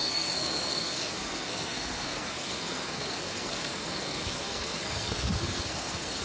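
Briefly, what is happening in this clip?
Outdoor ambience.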